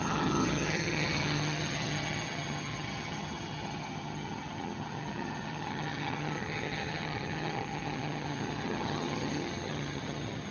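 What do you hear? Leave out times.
Steady road traffic noise with vehicles passing. A vehicle horn honks.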